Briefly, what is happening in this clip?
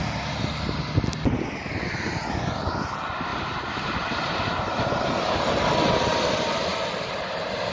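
City buses driving past on an open road: engine and tyre noise swelling as a bus comes near and goes by.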